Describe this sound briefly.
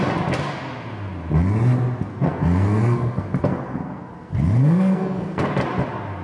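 BMW M140i's 3.0-litre turbo straight-six revved over and over in quick blips through an Akrapovič exhaust with the gasoline particulate filter removed and the original catalytic converter kept.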